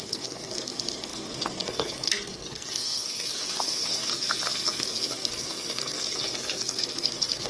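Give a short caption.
Battered catfish fillets deep-frying in hot oil: a steady sizzle full of small crackles and pops.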